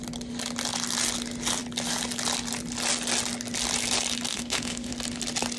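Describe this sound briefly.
Plastic packaging crinkling and rustling in the hands, with irregular small crackles, as an item is unwrapped and handled. A steady low hum runs underneath.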